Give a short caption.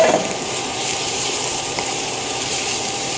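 Shredded cabbage, carrot and spinach sizzling in a nonstick frying pan as a wooden spatula stirs and turns them, a steady frying hiss with a few light taps of the spatula.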